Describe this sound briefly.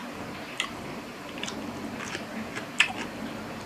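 A person chewing crisp lotus stems and shrimp from a spicy Thai salad, close to the microphone.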